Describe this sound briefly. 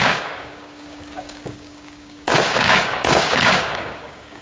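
Strings of rapid gunshots from an AR-style carbine, several quick shots in each string.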